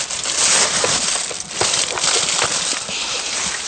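Piled household rubbish crunching and crackling underfoot as someone clambers over it, with irregular sharp cracks.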